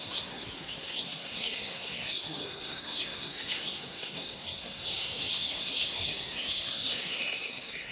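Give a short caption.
Birds chirping and calling over a steady high insect trill.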